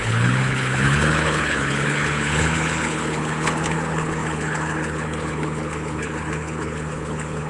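Engine of a ride-on rice transplanter running as it plants through a flooded paddy. Its pitch rises over the first two or three seconds as the machine speeds up, then holds steady, growing slightly fainter as it moves away.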